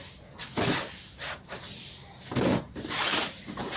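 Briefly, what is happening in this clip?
Cardboard and styrofoam packaging handled by hand: boxes rubbing and scraping as they are slid apart and opened.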